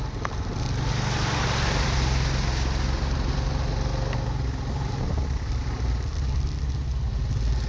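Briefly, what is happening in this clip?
Honda Foreman ATV's single-cylinder four-stroke engine running as the quad is ridden, engine speed rising and falling.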